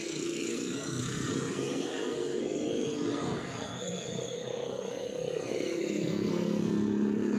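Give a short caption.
Motorcycle engine running steadily.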